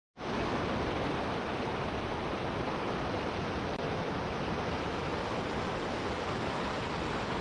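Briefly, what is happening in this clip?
Steady rush of a fast mountain river tumbling over rocks.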